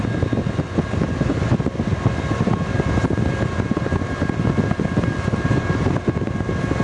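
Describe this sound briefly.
BNSF freight train's diesel locomotives running alongside a moving car, heard over the car's road and wind noise as a steady, dense rumble.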